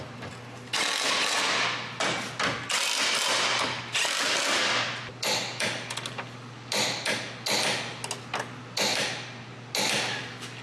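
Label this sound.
impact wrench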